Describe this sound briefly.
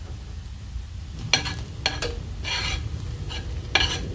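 A slotted metal spatula scraping and tapping against a stainless steel skillet as onions and garlic sizzle in oil.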